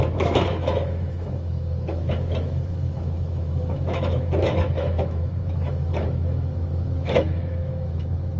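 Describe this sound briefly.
Hyundai crawler excavator's diesel engine running steadily under work.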